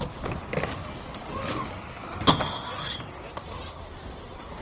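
BMX bike riding a wooden vert ramp: tyres rolling on the plywood with scattered knocks, and a sharp clank about two and a half seconds in followed by a short ring.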